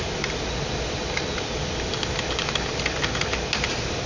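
Scattered clicks of a computer mouse and keyboard as spreadsheet cells are selected, about a dozen sharp ticks at uneven intervals over a steady low room hum.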